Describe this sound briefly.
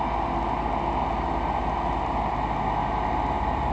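Tractor engine running steadily.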